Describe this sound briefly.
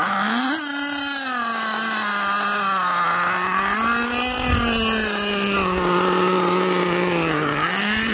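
Small two-stroke engine of a fuel-powered RC truck running, its pitch rising and falling as the throttle is worked.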